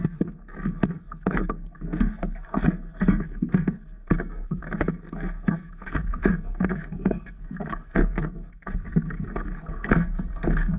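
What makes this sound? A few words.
water splashing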